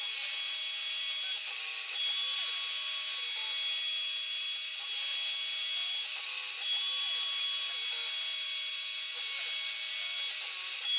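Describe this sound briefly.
CNC router milling aluminium with an end mill: the spindle runs with a steady high whine over a hiss of cutting, while the stepper motors' tones rise and fall as the axes sweep the cutter back and forth.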